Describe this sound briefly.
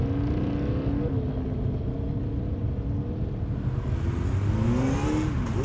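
Motorcycle engine running and revving.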